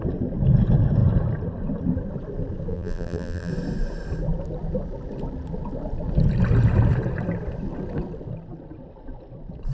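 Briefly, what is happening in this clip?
A scuba diver breathing through a regulator underwater. Each breath in is a hiss through the demand valve, and each breath out is a bubbly rumble of exhaust bubbles.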